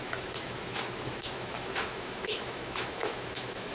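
Clear tape seal being peeled slowly off a cardboard box, giving faint, irregular sharp ticks, about half a dozen.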